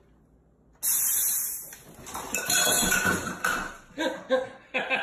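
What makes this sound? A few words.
soda maker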